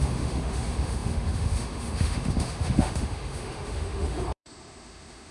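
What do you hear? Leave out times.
Street ambience at a shop doorway: a steady low rumble with indistinct voices in the background.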